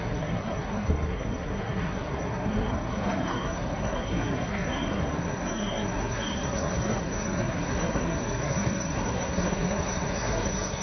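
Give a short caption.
Jetfoil's gas turbines running as the boat manoeuvres off the quay: a steady rumble with a constant high-pitched whine.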